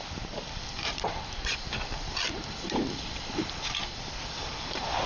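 Wood fire crackling, with irregular sharp cracks and pops over a steady low rush; faint voices in the background.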